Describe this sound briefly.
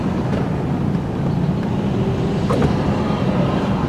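Steady low hum of a car running at low speed in slow traffic, heard from inside the cabin.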